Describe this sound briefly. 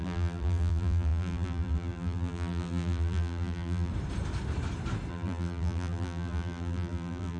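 A freight train of covered hopper wagons rolls past at close range, a steady rumble with the rapid clatter of wheels over the rail joints.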